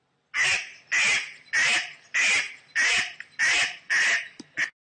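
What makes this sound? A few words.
duck; rooster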